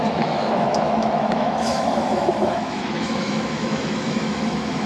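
Nitrogen blowing RX11 flush through an old R22 refrigerant line set: a steady rushing hiss of gas through the copper lines, changing in tone about three seconds in.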